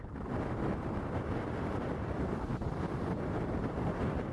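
Strong wind buffeting the microphone aboard a boat, a dense gusting rumble with a brief dip just after the start.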